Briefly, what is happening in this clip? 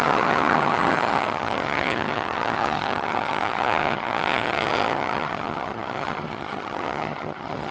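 Motorway traffic passing below, mostly lorries with some cars.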